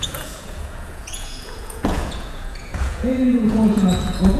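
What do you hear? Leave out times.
Irregular sharp clicks of table tennis balls bouncing on tables and striking rackets, echoing in a sports hall.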